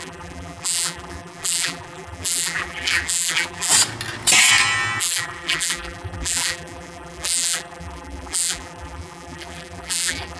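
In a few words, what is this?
spray can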